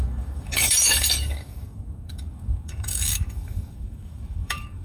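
A sharp metallic clink with brief high ringing about a second in, as steel hand tools knock together. Then faint scraping and a small click as a screwdriver works the small retaining screw of a new front brake disc.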